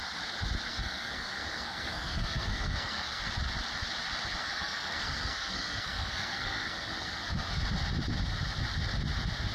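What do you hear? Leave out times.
Wind buffeting the microphone in gusts.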